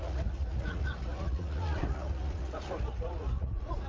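Low, steady engine rumble of a late-1940s American coupe rolling slowly past at low speed, with people talking in the background.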